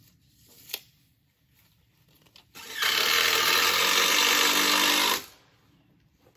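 Electric compound miter saw starting up and cutting through a wooden deck board, running loud and steady for about two and a half seconds from about two and a half seconds in, then winding down. A sharp click sounds about half a second in.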